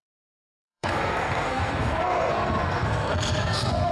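Silence for about the first second, then the sound of a live basketball game in an arena: a ball bouncing on the hardwood court over crowd murmur and faint distant voices.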